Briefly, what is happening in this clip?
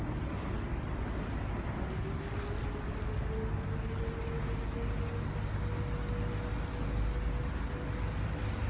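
Motorboat under way.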